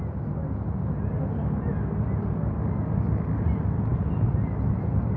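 Steady low outdoor rumble at the water's edge, with a few faint short bird calls about three and a half to five seconds in.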